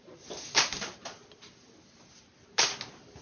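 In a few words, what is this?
whiteboard eraser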